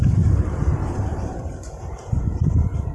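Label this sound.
microphone buffeting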